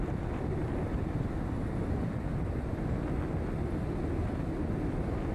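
Steady wind rush and road noise from a car driving on a highway, picked up by a camera mounted on the outside of the car, with wind buffeting the microphone.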